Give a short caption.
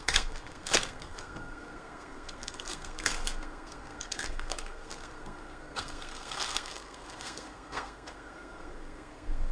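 Foil trading-card pack wrappers being torn open and crinkled by hand.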